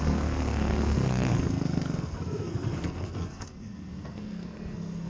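Quarter midget's small Honda engine running hard, then backing off about one and a half seconds in, its pitch falling as the car slows to a low, quieter run.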